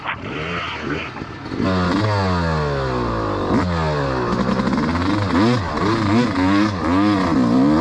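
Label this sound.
dirt bike engine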